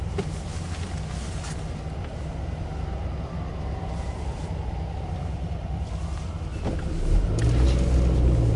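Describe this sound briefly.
Road and engine noise heard from inside a moving car.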